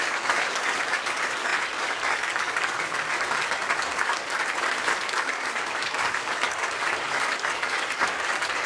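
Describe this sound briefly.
Sustained applause from a large audience clapping steadily at the close of a speech.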